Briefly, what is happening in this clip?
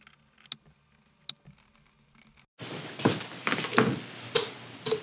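A glue brush spreading a first coat of glue onto leather belt blanks and liners.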